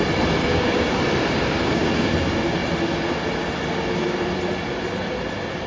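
Class 390 Pendolino electric train running along the platform as it slows to stop: a steady rumble of wheels on rail with several held whining tones, fading gradually as the train moves away.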